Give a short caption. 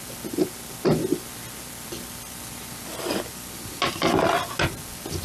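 Hard plastic halves of a 3D-printed soft-bait injection mold knocking and clicking as they are handled and pried apart, with soft rustling between the taps.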